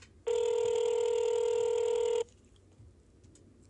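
Telephone ringback tone heard through a smartphone's speakerphone: one steady two-second ring starting about half a second in and cutting off sharply. It signals that the called number is ringing and has not yet been answered.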